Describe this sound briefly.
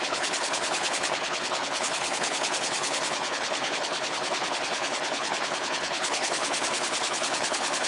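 Air-jet loom running at speed while weaving denim.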